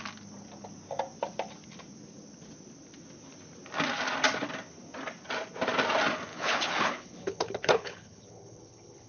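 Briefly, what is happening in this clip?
Plastic clicks, knocks and clatter as an Unger Grabber Plus reacher's claw grips toy plastic garbage bins and they are tipped and knocked against a plastic waste basket, in irregular bursts over a steady high hiss.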